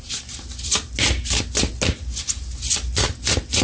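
A deck of oracle cards being shuffled by hand: a string of short, sharp card snaps, a few a second, unevenly spaced.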